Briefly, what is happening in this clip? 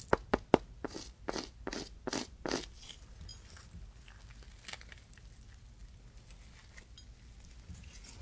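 Crisp crust of a whole wheat salt butter roll crackling as gloved hands tear the roll apart.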